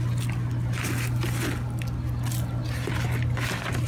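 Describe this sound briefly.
Shredded-bark mulch rustling and crackling as a gloved hand scoops it from a plastic bucket and drops it onto soil, with scattered small clicks and scrapes over a steady low hum.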